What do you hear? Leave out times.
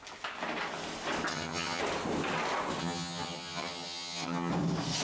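Firework rocket in a bunker: a lit fuse crackles and hisses, building and growing louder.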